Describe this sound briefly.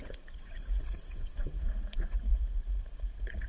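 Muffled underwater sound heard through a camera housing while snorkelling: a steady low rumble of water moving against the housing.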